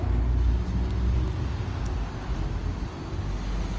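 Street traffic close by: cars moving past at low speed, a low rumble that is loudest in the first second and a half and then eases.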